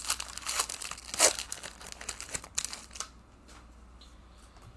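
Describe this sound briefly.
Foil wrapper of a Pokémon trading card booster pack crinkling and being torn open by hand.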